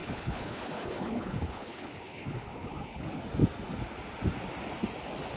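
Small sea waves breaking and washing in the shallows, with wind buffeting the microphone in low rumbles and a couple of brief bumps about three and a half and four and a half seconds in.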